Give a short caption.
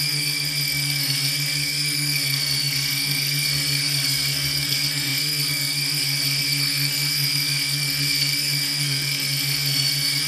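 Quadcopter drone's motors and propellers running with a steady, high buzzing whine.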